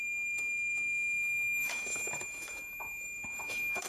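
Multimeter continuity beeper holding one steady high tone: the short between the attenuator nut and its pad, caused by tin whiskers, is still there. Light scraping and rustling from a sticky note dragged across the nut.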